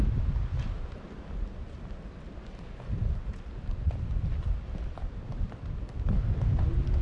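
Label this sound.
wind noise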